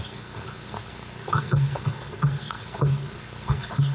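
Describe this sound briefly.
Magpie's bill tapping and knocking on the wooden railing as it pecks at fries and seeds.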